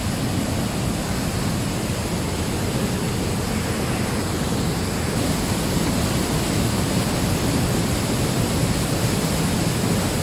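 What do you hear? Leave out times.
Mountain stream cascading over boulders and small waterfalls in a narrow limestone gorge.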